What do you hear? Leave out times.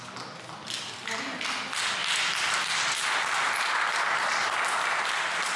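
Audience applauding.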